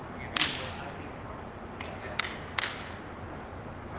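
Hands slapping a Spikeball and the ball bouncing off the round trampoline net during a rally: a loud hit about half a second in, then three quick hits around the three-second mark, each ringing on in a large echoing indoor hall.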